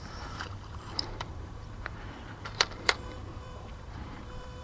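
A few light clicks and ticks from fishing tackle being handled, the two sharpest about two and a half seconds in, over a low steady rumble.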